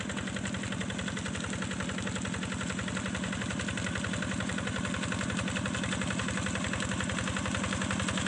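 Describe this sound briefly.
Single-cylinder diesel engine of a two-wheel hand tractor running steadily while it drags a leveling plank through a flooded rice paddy, growing louder as it comes closer.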